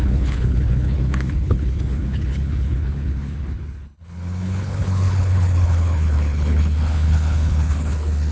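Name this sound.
car engine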